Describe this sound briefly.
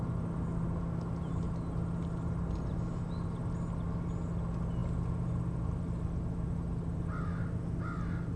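A steady low hum throughout.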